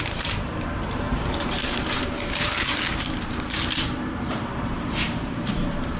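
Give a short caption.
Hands stretching and pressing raw pizza dough onto a perforated metal pizza tray: soft rustling and scraping, with a few sharp knocks.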